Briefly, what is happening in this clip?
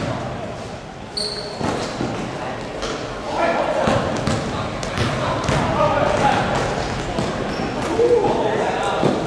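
Basketball bouncing on a hard indoor court under players' voices and calls, ringing in a large gym hall.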